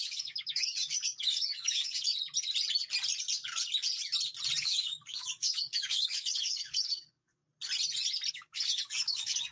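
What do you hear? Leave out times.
A flock of Java sparrows chirping almost without a break, many short high calls overlapping, with a few brief pauses.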